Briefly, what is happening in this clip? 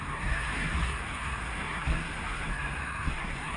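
Wind rushing and buffeting over a harness-mounted camera's microphone during paraglider flight, gusty and uneven.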